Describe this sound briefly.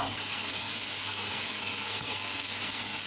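Sofrito of chopped onion, garlic and red and green peppers sizzling steadily in oil in an electric paella pan.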